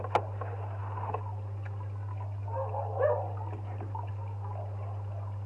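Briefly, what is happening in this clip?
Close-up eating sounds: a man chewing and slurping creamy fettuccine.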